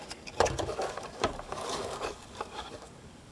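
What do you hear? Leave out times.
Plastic toy tanks being handled and positioned on a rug.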